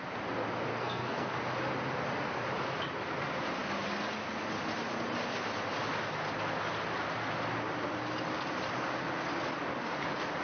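Demolition excavators at work: the diesel engines of the CAT 330F and Liebherr 974 run under hydraulic load, their pitch shifting, over a steady clatter of concrete rubble and scrap. A couple of sharp knocks come near the end.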